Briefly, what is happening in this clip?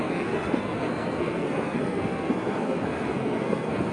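Muddy floodwater of a mountain river in spate rushing over stones: a steady, loud, unbroken rush of water.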